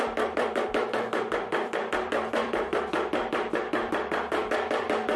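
Small hammer tapping rapidly and evenly on a rubber flip-flop sole laid on a workbench, about six sharp blows a second.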